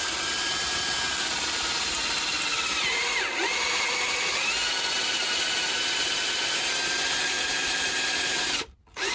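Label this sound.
cordless drill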